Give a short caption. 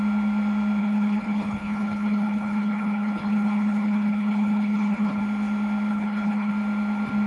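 Snapmaker 2.0 A150 laser engraver at work cutting plywood.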